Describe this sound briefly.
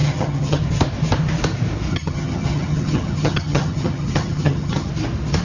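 Hammer blows on red-hot steel in a forge.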